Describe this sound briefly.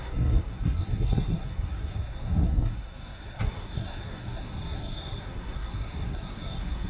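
Steady low engine and road rumble inside a delivery van's cab, with a faint steady high whine and an occasional knock or rattle.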